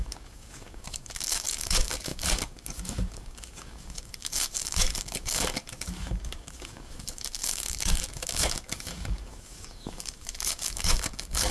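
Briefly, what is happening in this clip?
Foil trading-card packs being torn open one after another.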